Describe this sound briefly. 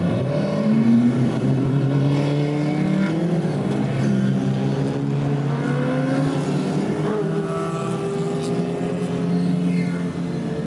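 A pack of small classic racing cars, Fiat Abarths, Minis and similar small saloons, accelerating and passing by, many engines sounding at once. Their overlapping notes repeatedly climb in pitch and drop back as the cars go up through the gears.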